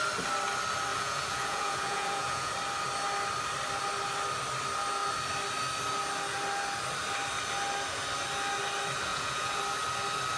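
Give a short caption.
Makita belt sander running steadily, its belt sanding across the wooden top of a slab table. A constant motor whine with noise from the belt on the wood, the pitch dipping and recovering slightly a couple of times as it is pressed into the work.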